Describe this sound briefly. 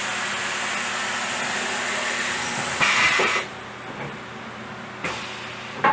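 Haas EC-2000 horizontal machining center running under power.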